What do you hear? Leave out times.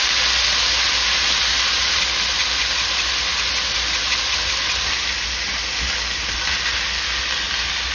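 Aged kimchi sizzling in perilla oil as it is stir-fried over high heat in an enamelled cast-iron pan: a steady frying hiss.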